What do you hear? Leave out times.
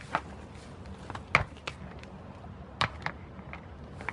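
Goat hooves stepping and clicking.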